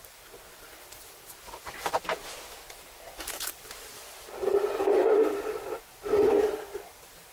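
Hands brushing and scraping dry spice rub across a wooden cutting board. Faint scratches come first, then two louder scratchy rustles in the second half.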